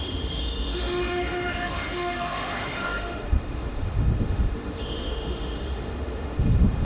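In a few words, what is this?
vehicle horn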